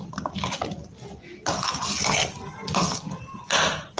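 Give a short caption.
A spoon stirring and scraping through an oil-dressed chopped salad in a stainless steel bowl: wet mixing with light metal scrapes and clinks, in several separate bursts.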